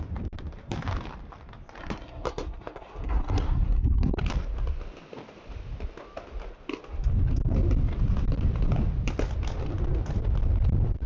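Fireworks display: repeated sharp bangs and crackles of bursting shells, with two long stretches of deep rumbling booms.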